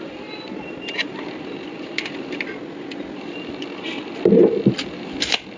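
Handling noise as a plastic clock speaker and a steel tape measure are moved about: scattered small clicks and rubbing, then a thump about four seconds in as the clock is set down on a wooden table, followed by a few sharp clicks.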